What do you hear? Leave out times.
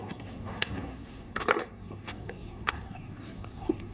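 Milky white liquid poured in a thin stream from a small container over a bowl of raw grubs.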